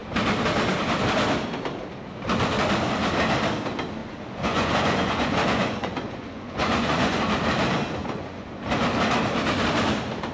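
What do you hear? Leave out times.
Autorack freight cars of a CSX train rolling past close by, steel wheels clattering on the rails.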